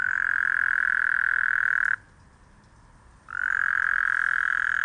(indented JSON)
{
  "title": "Urban toads chat, Heights, Houston, Texas",
  "date": "2012-07-04 03:05:00",
  "description": "Two toads chatting about a block away from each other. Train, storm drain, insects, roaches, cars, urban night sounds.\nChurch Audio CA-14 omnis with binaural headset > Tascam DR100 MK-2",
  "latitude": "29.80",
  "longitude": "-95.38",
  "altitude": "23",
  "timezone": "America/Chicago"
}